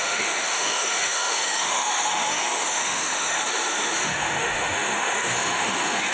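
Gas brazing torch flame hissing steadily while it heats a steel pipe fitting for brazing.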